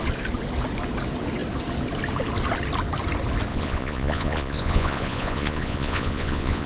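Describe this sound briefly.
Wind rumbling on the microphone over gentle water lapping against rocks, with scattered light clicks.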